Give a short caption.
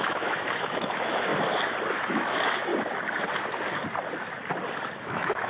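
Water sloshing and splashing as a person wades through shallow marsh water.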